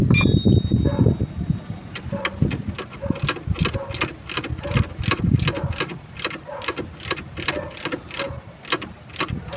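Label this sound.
ratchet wrench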